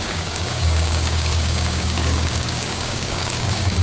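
Onion-tomato masala frying in oil in a kadai: a steady sizzle with a fine scatter of small pops, over a low steady hum.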